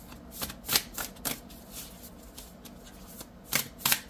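A tarot deck being shuffled by hand, cards clicking and sliding against each other: several short clicks in the first second and a half, a quieter stretch, then another click near the end.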